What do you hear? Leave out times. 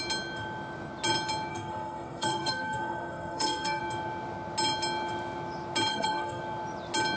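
Level-crossing warning bell.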